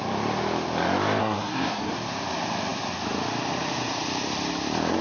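1989 Ford Bronco's 302 V8 engine revving as the truck churns through a muddy puddle, rising in pitch about a second in and again near the end.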